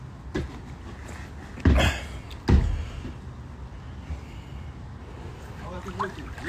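Two sharp thumps about a second apart from a football being kicked, with faint distant voices near the end.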